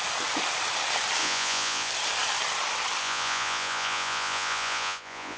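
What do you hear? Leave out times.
Chicken pieces sizzling in a large metal pan while being stirred with a metal spoon.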